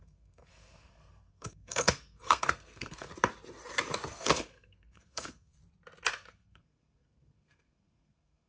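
Toy packaging being handled and torn open: a dense run of tearing, crinkling and sharp clicks of cardboard and plastic about one and a half to four and a half seconds in, followed by two separate clicks.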